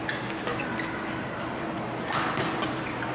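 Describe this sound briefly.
Badminton rally: sharp racket-on-shuttlecock hits.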